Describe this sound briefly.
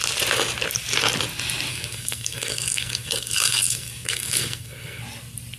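Crunching bites and chewing of crispy Kyochon Honey Combo fried chicken, one crackly bite after another.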